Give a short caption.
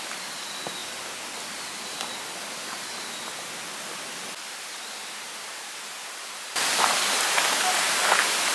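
Forest ambience.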